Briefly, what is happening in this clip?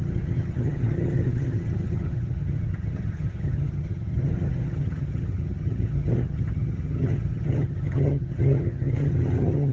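Side-by-side UTV engine running under varying throttle on a muddy trail, its low note rising and falling.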